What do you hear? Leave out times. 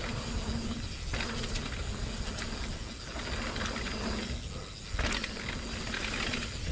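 Steel hardtail mountain bike (2020 Norco Torrent HT S2) riding down a rough trail: a steady low rumble from the tyres and the run, broken by frequent uneven knocks and clattering rattles as the rigid rear end takes the bumps.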